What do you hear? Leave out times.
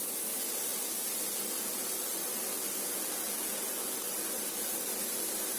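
A 500 W CNC fiber laser cutting machine cutting 3 mm carbon steel sheet: a loud, steady hiss from the cutting head's assist-gas jet and spark stream, with a faint steady hum underneath.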